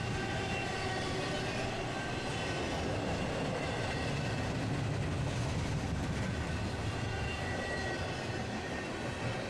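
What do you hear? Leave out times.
Double-stack intermodal container well cars of a freight train rolling past: a steady rumble of steel wheels on rail, with thin high squeal tones coming and going above it.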